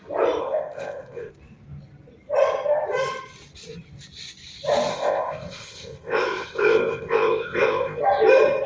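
Dogs barking in a shelter kennel: short repeated barks, spaced out at first and coming in quick succession in the second half.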